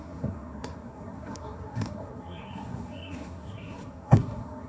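Rope and an aluminium Port-a-Wrap friction device being handled against a tree trunk: a few sharp knocks and light rustling, the loudest knock about four seconds in. A bird chirps faintly three times around the middle.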